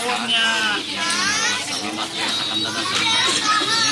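Children's voices chattering and calling out, high-pitched with pitch sliding up and down, over lower adult speech.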